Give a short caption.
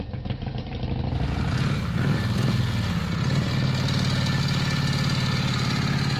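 Matchless Model X 1-litre V-twin motorcycle engines running, heard across several edited clips.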